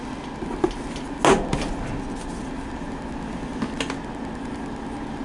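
A single sharp click or tap about one and a half seconds in, much louder than anything else, with a few fainter ticks before and after it over a faint steady hum.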